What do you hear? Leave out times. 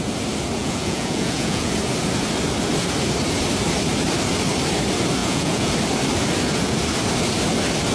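Waterfall's whitewater pouring down a steep rocky slope: a steady, very loud rush of falling water that does not let up.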